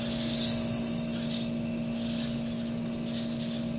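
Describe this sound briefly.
A steady low hum at an even pitch.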